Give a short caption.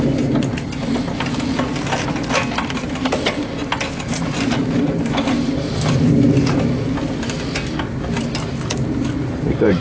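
Manual wheelchair rolling slowly over brick pavers: a low, uneven rumble that swells and fades.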